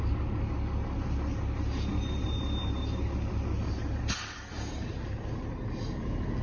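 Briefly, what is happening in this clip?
GolAZ-AKA-5225 bus running.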